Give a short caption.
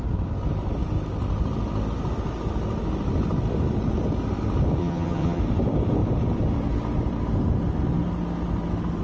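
JCB backhoe loader's diesel engine running steadily under load while the front bucket pushes earth.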